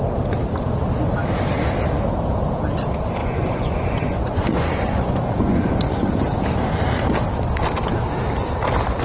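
Steady low background noise with two sharp knocks, about four and seven seconds in.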